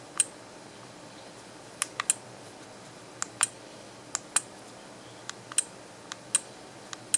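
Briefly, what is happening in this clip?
Small plastic buttons on an SJ8000 action camera being pressed to step through its menus: short sharp clicks, most coming as a quick double click, about ten presses.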